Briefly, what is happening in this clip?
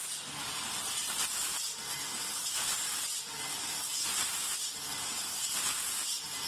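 Rotary premade-pouch filling and sealing machine running: a steady hiss with faint, regularly repeating clacks from its working stations.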